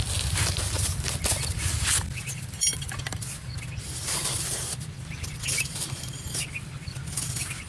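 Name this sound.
cardboard handling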